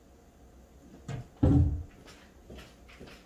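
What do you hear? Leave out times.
A few separate knocks from a kitchen cupboard as a ceramic plate is fetched.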